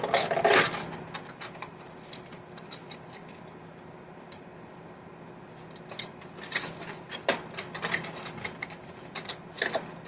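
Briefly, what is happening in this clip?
Cardboard box being opened and a foil-wrapped chocolate Easter egg taken out. It gives intermittent rustling and crinkling with scattered light clicks.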